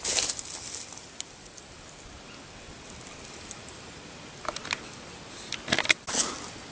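Footsteps rustling and crackling through grass, with scattered clicks; loudest at the start and again about six seconds in, quieter in between.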